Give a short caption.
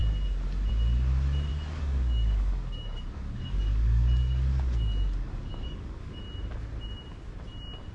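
A vehicle's reversing alarm sounding evenly spaced high beeps over a low engine sound that keeps rising and falling in pitch.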